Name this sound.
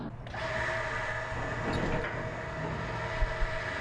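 power tool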